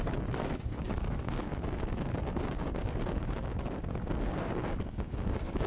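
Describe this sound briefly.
Wind buffeting the microphone held out of a moving Mk1 carriage's window, over the steady low rumble of the train running.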